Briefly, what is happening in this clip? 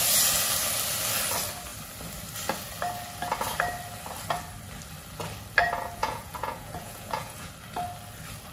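Wooden spatula stirring and scraping a chopped green herb paste in a pot, with steady sizzling.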